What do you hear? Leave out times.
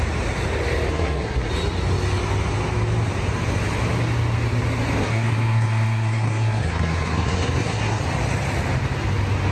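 City road traffic: a steady rumble of car engines and tyres on the street alongside, swelling several times as vehicles drive past.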